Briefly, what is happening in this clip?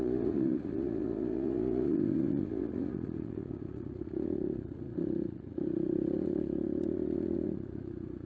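Dirt bike engine running on and off the throttle while riding a rough jungle trail, its pitch rising and falling with each burst of power. There is some clatter and scraping from the bike over the rough ground.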